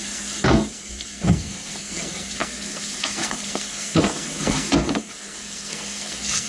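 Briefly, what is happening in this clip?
Kitchen tap running into the sink and draining away through the just-cleared drain, a steady hiss. Several knocks and clunks of handling sound over it.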